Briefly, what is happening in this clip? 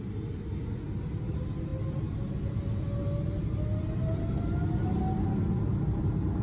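Jet airliner engines spooling up.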